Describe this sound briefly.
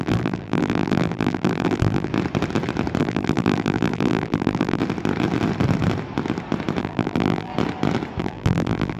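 Aerial fireworks going off in a rapid, nearly continuous barrage of bangs and crackles, with a low rumble under them.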